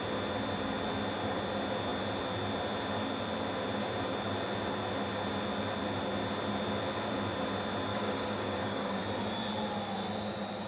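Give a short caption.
Smart and Brown 1024 lathe running in screw-cutting gear, a steady high whine, while the cutter takes a light scratch pass along the spiral groove of a brass clock fusee.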